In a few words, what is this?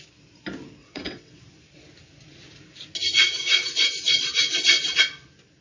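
wok spatula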